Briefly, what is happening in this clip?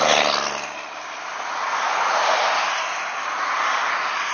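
Outdoor traffic noise: vehicles passing one after another.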